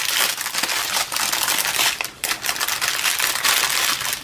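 Thin clear plastic bags crinkling and rustling as hands handle and pull apart a diamond-painting kit's packaging, a continuous run of small crackles.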